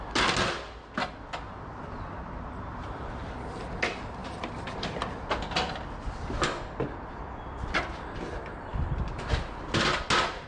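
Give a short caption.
Scattered sharp clicks and knocks at irregular intervals, the sound of hands working a cable up against a timber beam and fixing it in place, with a few louder knocks.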